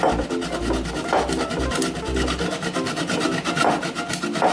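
Lemon and orange peel being grated on a flat metal hand grater over a bowl. It comes as a series of rasping scrape strokes at uneven intervals, roughly one a second.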